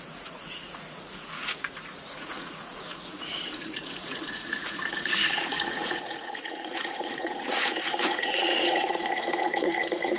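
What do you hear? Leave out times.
A steady, high-pitched chorus of forest insects, with scattered clinks and knocks of a metal cooking pot and utensils.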